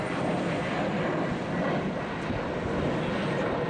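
Boeing 737-700's twin CFM56-7B turbofans running at climb thrust as it passes overhead, a loud, steady jet roar with no breaks.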